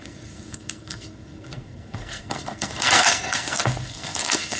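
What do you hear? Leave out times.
Foil trading-card pack being handled and torn open, with its small cardboard box being opened.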